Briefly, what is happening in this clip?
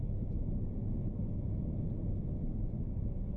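Log truck's diesel engine and drivetrain rumbling steadily, heard from inside the cab while it drives along a dirt road.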